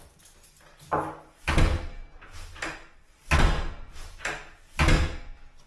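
Newly hung fire door being shut into its frame against the new door stops: three heavy thuds, the first just under two seconds in, then about every one and a half seconds, with a lighter knock just before the first.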